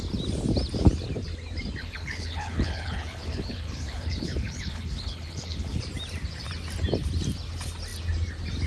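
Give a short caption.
Seaside outdoor ambience: a steady low rumble with faint, scattered bird calls and small ticks.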